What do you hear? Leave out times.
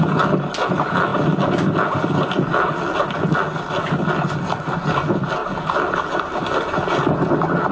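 Steady wind noise buffeting a camcorder microphone, played back through a TV speaker, with a few faint clicks.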